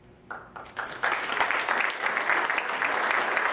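Audience applauding: a couple of scattered claps before half a second in, then the whole audience joins in with steady applause.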